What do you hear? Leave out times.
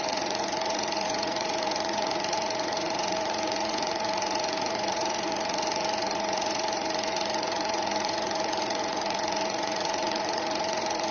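Cine film projector running: a steady mechanical whir with a constant tone.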